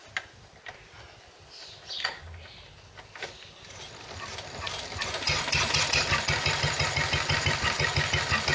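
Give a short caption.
1939 Lister D single-cylinder stationary engine being hand-started: a few clicks.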